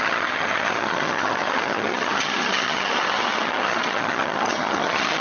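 Steady, even noise of an ice hockey game in an indoor rink, where the spectators and the skates on the ice blend into one hiss, with a couple of faint knocks.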